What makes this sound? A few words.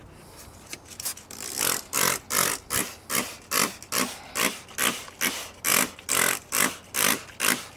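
spray bottle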